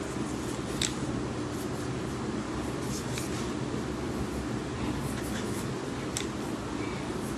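Low steady hum with a scattering of faint, sharp clicks, the buttons of a remote control being pressed to step through DVD menu pages.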